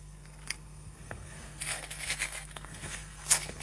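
Hands rummaging through a container of small scrap glass pieces: a faint click under a second in, then a stretch of light rattling and clinking in the second half, with one sharper clink near the end.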